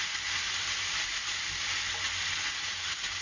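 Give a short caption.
Green chillies, green tomato and salted soybeans sizzling in oil in a nonstick frying pan, stirred with a wooden spatula that scrapes and taps the pan now and then.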